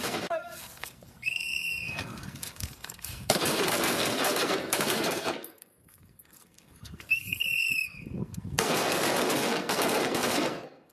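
Rapid rifle fire from several shooters on a firing line, in four long volleys of overlapping shots with short pauses between them. A brief high ringing tone sounds twice, about one and a half and seven and a half seconds in.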